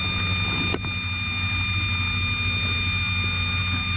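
A steady mechanical hum with a constant high-pitched whine over it, broken once by a sharp click about a second in.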